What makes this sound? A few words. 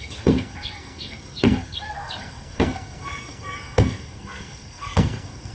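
tool strikes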